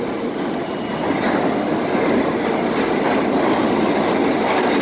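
New York City Subway 6 train approaching through the tunnel: a steady rumble of wheels on rail growing a little louder, with a few wheel clicks near the end.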